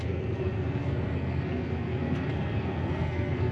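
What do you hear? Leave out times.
Claas Arion 650 tractor's six-cylinder diesel running steadily under load, heard from inside the cab while it drives over a silage clamp, with scattered sharp clicks and rattles.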